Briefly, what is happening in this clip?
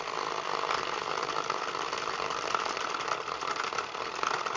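Small battery-powered electric motor in a 3D-printed flapper paddle boat running steadily, driving the plastic flapper mechanism with a continuous mechanical whirr that is a bit noisy.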